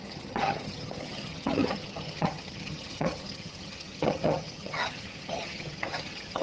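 Boiled potato pieces sizzling softly in a little hot oil and spices in a metal kadhai. A metal spoon stirs and scrapes them, clinking sharply against the pan every second or so.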